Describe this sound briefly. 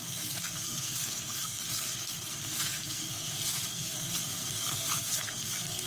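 Gloved hands squeezing and mashing peeled bananas in a basin of water: a steady, irregular splashing and squelching of water and pulp.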